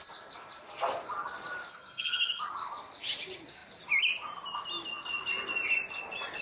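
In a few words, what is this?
animal calls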